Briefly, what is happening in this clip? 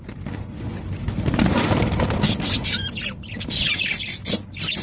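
Pet budgerigars chirping and chattering in a cage in quick, broken runs of high notes with short pauses.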